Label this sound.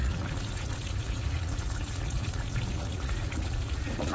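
frying fish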